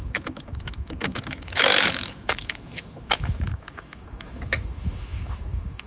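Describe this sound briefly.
Cordless power driver spinning bolts into a scooter's engine casing in short bursts.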